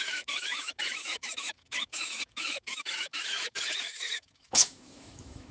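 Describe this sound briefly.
Handheld rotary tool cutting through a plastic truck grille, running in short on-off bursts with a squeal as the wheel bites the plastic.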